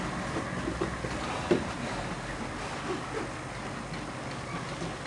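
Footsteps and shuffling of several people coming into a hallway, with a sharp knock about one and a half seconds in, over a steady low rumble.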